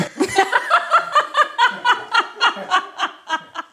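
A person laughing: a long run of quick, even chuckles that slow and fade toward the end.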